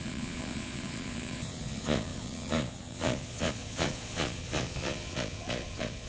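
Steam tank engine 'Thomas' (a Hudswell Clarke 0-6-0T) hissing steam while standing, then starting away with about a dozen exhaust chuffs that come quicker and quicker as it gathers speed.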